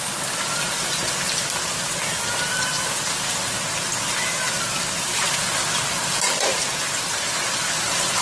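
Potato strips frying in hot oil in a wok: a steady sizzle with fine crackling, as a slotted metal spatula stirs them. A single sharp knock about six and a half seconds in.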